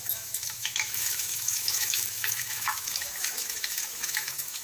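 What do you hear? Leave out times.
Whole spices (bay leaf, cardamom, cloves, dried red chilli, black cumin) sizzling in hot mustard oil in a steel pan, with a steady hiss and many small scattered crackles and pops: the tempering (baghar) stage of a curry.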